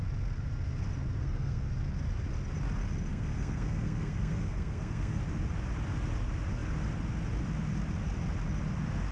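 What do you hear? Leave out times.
Honda VFR800's V4 engine running steadily at a cruise, with wind rushing over the microphone on the moving motorcycle.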